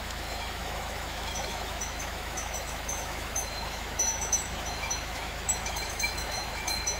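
Cowbells clinking irregularly, more often and louder in the second half, over the steady rush of a shallow river running over stones.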